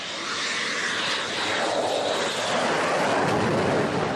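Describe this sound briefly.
A low-flying military aircraft approaching.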